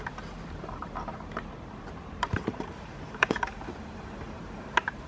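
Handling noise from a plastic desk fan's motor housing being held and turned: scattered light clicks and knocks, a few in quick succession about two and a half and three and a half seconds in, over a faint steady hum.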